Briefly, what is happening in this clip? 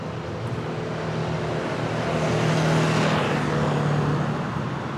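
Cars passing by on a street, one after another: three passes that swell and fade.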